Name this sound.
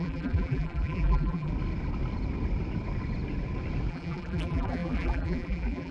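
aquarium water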